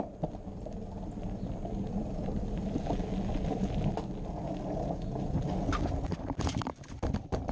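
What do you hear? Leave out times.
Rumble and gravel crunch of wheels rolling over a dirt driveway, heard through a camera riding low on the moving vehicle.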